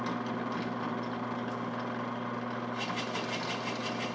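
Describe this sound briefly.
Drill press motor running steadily at slow speed with a 30 mm Forstner bit in the chuck.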